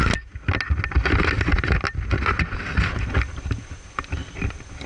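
Wind rumbling on a body-worn camera's microphone, with irregular knocks, scrapes and rustles as hands and feet grip beech branches and brush through leaves during a free climb.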